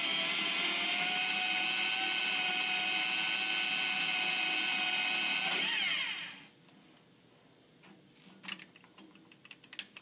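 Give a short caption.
Corded electric drill spinning a core drill that bores out an exhaust valve guide hole in a big block Chevy cylinder head, with a collar pressed hard against the valve seat.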